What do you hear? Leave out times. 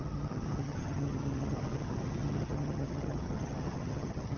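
Honda sport motorcycle cruising at highway speed: loud wind rush over the microphone with the engine's steady tone underneath.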